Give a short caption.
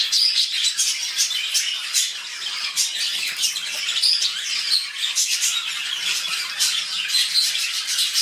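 Budgerigars chirping continuously, with many short calls overlapping.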